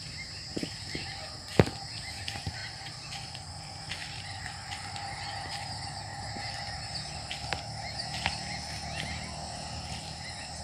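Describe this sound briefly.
Insects chirping in a steady high-pitched chorus.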